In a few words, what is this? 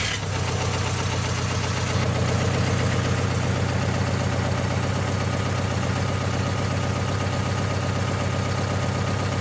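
diesel engine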